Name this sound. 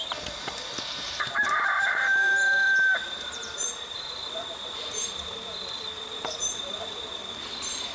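rooster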